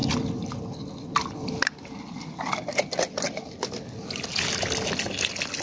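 Water sloshing and trickling in a plastic jar dipped in a muddy puddle, with light clicks of the jar. From about four seconds in, muddy water pours out of the tipped jar onto the ground.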